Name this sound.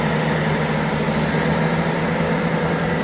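diesel train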